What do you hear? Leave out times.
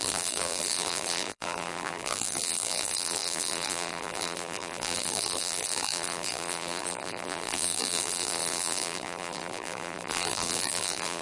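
Boxing gloves pounding a heavy punching bag in quick combinations, the bag's hanging chain jangling with each flurry.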